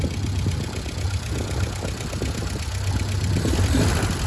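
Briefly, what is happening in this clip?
Fordson E83W's 1172 cc side-valve four-cylinder engine idling steadily, its noisy tappet freshly adjusted.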